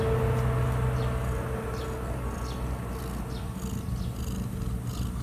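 Domestic cat purring close up, a low rumble that slowly fades.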